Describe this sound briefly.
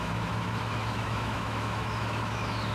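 Steady background hum of distant traffic.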